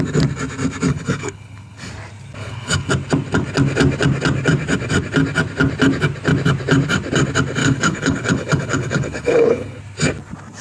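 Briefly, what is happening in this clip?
Hand saw cutting through a hardwood block in fast strokes.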